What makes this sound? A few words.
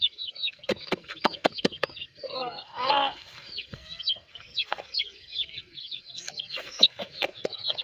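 chicks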